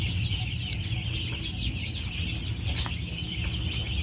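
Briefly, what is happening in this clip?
Continuous high-pitched peeping of a large flock of two-day-old broiler chicks: many short overlapping cheeps at once, over a steady low rumble.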